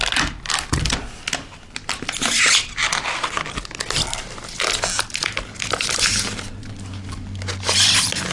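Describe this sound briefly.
Plastic film of a sealed package of frozen sliced steak being peeled apart and crinkled: irregular tearing and crackling.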